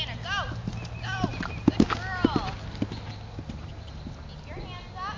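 Hoofbeats of a ridden horse on grass, a run of heavy thuds loudest around one and a half to two and a half seconds in as the horse passes close.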